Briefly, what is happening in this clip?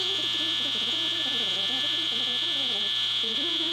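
HVAC-style electric rotary-vane vacuum pump running steadily with an even, high-pitched hum as it evacuates a sealed pressure-canner vacuum chamber.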